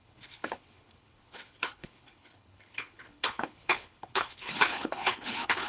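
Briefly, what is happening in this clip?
Repeated rasping strokes of a small hand plane shaving curls off the edge of a wooden sword blank.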